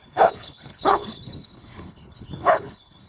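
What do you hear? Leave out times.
Kangal shepherd dog barking: seven single barks at uneven gaps.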